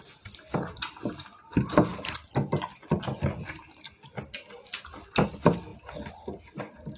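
Irregular wet squelches and smacks of hands mixing rice with chicken curry, along with close chewing and lip smacks.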